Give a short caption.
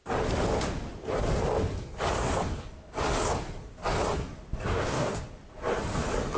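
A hairbrush drawn through damp, towel-dried hair in quick repeated strokes, a soft rasping rub with each stroke, as the hair is detangled.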